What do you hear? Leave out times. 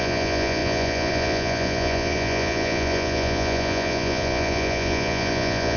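Vintage 1940s Preway P4521 two-burner camp stove's pressurized burner running with a steady hiss under a pot of water being brought to the boil.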